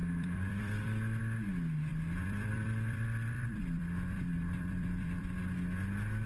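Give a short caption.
Yamaha TMAX maxi-scooter's parallel-twin engine running hard at track speed. Its automatic transmission holds the engine at a steady high pitch along the straights, and the pitch dips briefly and climbs back several times as the rider eases off for corners and gets back on the throttle.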